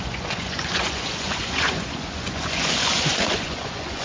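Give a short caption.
Splashing and sloshing of shallow muddy ditch water as it is worked through by hand in search of fish.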